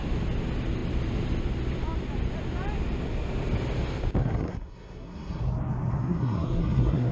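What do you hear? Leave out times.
Single-engine light aircraft's engine and propeller running steadily, heard from inside the cabin with a constant rush of air.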